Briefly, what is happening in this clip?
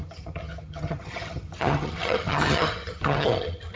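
Top cover being fitted onto a Makita EK8100 demolition saw: the cover rubbing and scraping against the saw's housing as it is pressed into place.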